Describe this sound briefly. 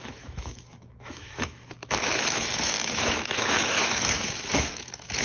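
Plastic packaging bag crinkling and rustling as a parcel holding sandals is unpacked by hand, with a few sharp knocks from handling.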